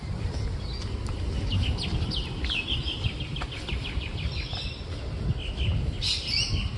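Birds calling: a fast run of short, high repeated notes in the middle, and a louder high call about six seconds in. A steady low rumble sits underneath.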